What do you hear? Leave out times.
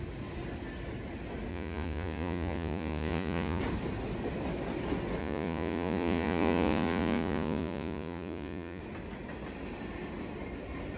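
Freight train cars rolling past at close range: a continuous rumble of steel wheels on the rails, with clicks of wheels over the rail joints.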